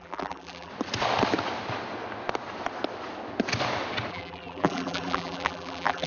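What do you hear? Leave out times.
Aerial fireworks going off overhead: a rapid run of sharp bangs and crackling bursts, with a few short whistles among them.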